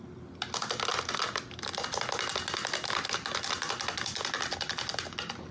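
A small plastic dinosaur toy rattling inside a small plastic box as the box is shaken: rapid clicking knocks of plastic on plastic. There is a short bout about half a second in, then a longer one from about one and a half seconds in until near the end.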